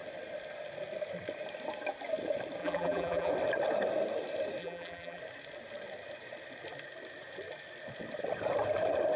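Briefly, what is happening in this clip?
Scuba diver's regulator heard underwater.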